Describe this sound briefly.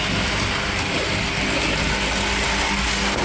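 N gauge model steam locomotive and coaches running along the track: a faint, steady motor hum and wheel rumble.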